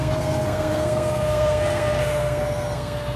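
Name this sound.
freight train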